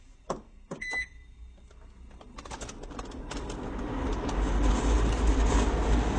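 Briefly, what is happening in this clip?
A few clicks and a short beep from a TaoTronics HEPA air purifier's controls.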